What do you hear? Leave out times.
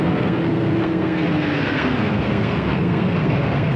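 Propeller aircraft engine running loud and steady under a dense rushing noise.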